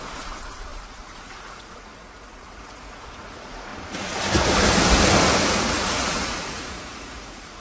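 Wind buffeting the camera microphone outdoors: a faint hiss, then a gust of rushing noise with low rumble about four seconds in that swells and dies away near the end.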